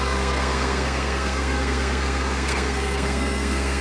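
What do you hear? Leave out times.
Kubota L4701 compact tractor's diesel engine running steadily under load while it pushes snow.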